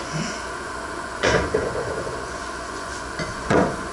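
Two short knocks of wood and cookware, one about one and a half seconds in and a second near the end, as a wooden chopping board and a pot lid are handled on the stove and counter.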